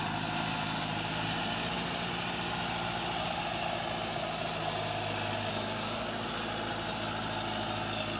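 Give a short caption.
Heavily loaded Chiến Thắng truck's engine labouring up a muddy slope.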